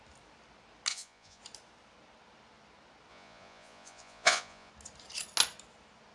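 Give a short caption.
Scattered light clicks and taps of small screwdrivers and metal parts being handled and set down while a 1/28-scale RC car chassis plate is taken apart by hand.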